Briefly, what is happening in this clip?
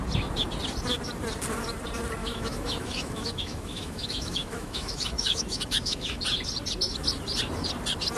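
Flies buzzing around and landing, with a scatter of quick, high chirps throughout and a few louder passes.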